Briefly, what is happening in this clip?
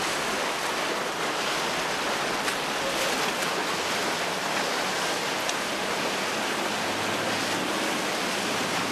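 Suzuki outboard motor running under way on a center-console boat, over the rush of churning water and waves, with wind on the microphone.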